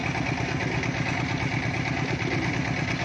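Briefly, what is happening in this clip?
A small engine or motor running steadily at a constant idle, with a fine rapid pulsing and no change in speed.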